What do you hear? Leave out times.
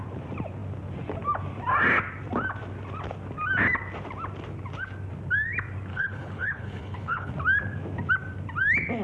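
Chimpanzee calling.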